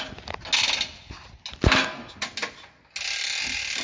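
Hand-cranked winch on a missile loading frame being worked to hoist an RBS-15 missile, with ratchet clicks and gear and pulley noises. A sharp knock comes just before two seconds in, and a second of steady rasping noise comes near the end.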